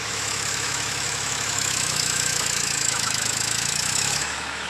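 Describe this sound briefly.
Tractor diesel engine running as the tractor drives through a flooded canal, water churning around the front wheels.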